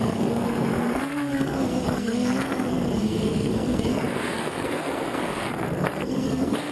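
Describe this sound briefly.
RDX4 quadcopter's electric motors and propellers buzzing, heard through its onboard camera. Several pitches rise and fall, separating and crossing as the throttle changes through fast, low manoeuvres, over a steady rush of air noise.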